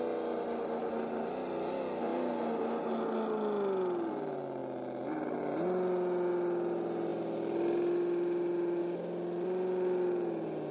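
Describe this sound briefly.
Engine running and revving.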